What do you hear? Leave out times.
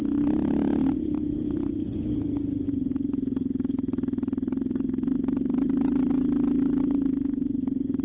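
Off-road trail motorcycle engine running steadily throughout.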